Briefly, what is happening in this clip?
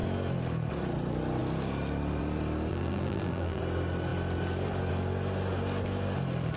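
A motorcycle engine running as the bike rides along.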